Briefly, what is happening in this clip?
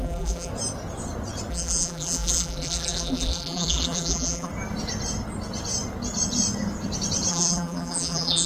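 Wild birds chirping and calling over a low, steady background rumble.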